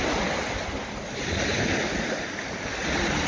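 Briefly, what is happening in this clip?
Small waves breaking and washing up a sandy beach.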